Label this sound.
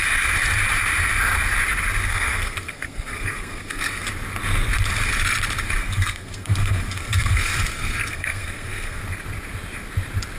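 skis on snow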